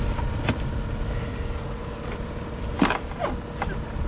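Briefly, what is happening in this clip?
Wind buffeting the microphone aboard a small sailboat.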